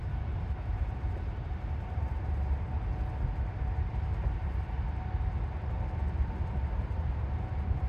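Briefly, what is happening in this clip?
Steady low rumble of a running vehicle, with two faint steady humming tones above it.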